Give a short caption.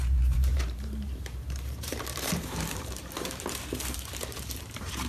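Paper and plastic crinkling and rustling as paper crafts and a wrapped box are handled, with scattered small clicks.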